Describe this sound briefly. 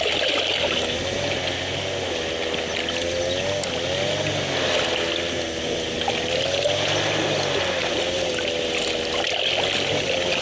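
Small sea waves lapping and splashing against shore rocks, swelling now and then. Under them runs a faint low drone that slowly wavers in pitch.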